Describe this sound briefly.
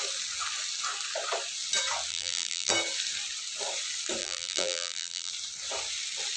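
Sliced okra and onions sizzling as they fry in a metal kadhai, with a spatula stirring and scraping against the pan in irregular strokes, a few of them louder knocks.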